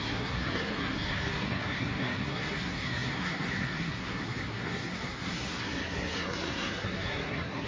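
Caterpillar-themed kiddie roller coaster running on its steel track: the cars' wheels make a steady rolling rattle on the rails.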